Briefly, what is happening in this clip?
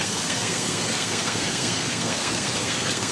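Inside the cab of a Mikado steam locomotive: a steady, even hiss of steam mixed with the train's running noise.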